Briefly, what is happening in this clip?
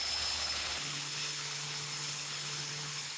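Corded circular saw cutting through a plywood countertop, its motor running with a high whine.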